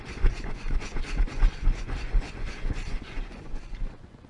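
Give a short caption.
Camera handling noise.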